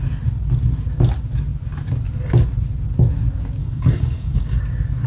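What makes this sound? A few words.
oil pastel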